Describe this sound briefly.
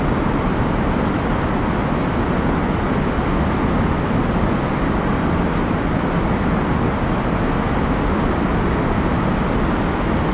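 Steady low outdoor background rumble, unchanging throughout.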